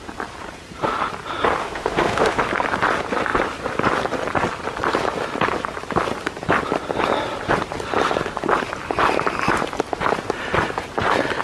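A hiker's footsteps on a gravelly dirt trail at a steady walking pace, starting about a second in after a quiet moment.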